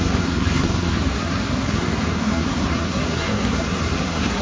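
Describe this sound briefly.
A steady low mechanical hum, like a motor running, with a few faint clicks.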